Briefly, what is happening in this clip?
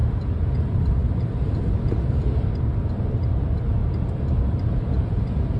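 Steady road noise heard from inside a moving car on a highway: a constant low rumble from the engine and tyres running on wet pavement.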